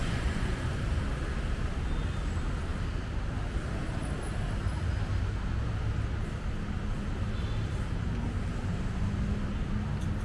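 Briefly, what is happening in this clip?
Steady low rumble of city street ambience dominated by traffic noise, with no sudden events standing out.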